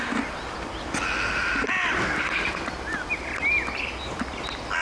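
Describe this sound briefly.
Crow-family birds calling throughout: harsh, repeated cawing and chattering calls in quick bursts, with a few sharp clicks among them.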